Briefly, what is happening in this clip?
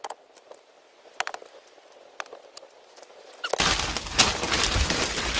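Footsteps through dry fallen leaves with a few sharp snaps.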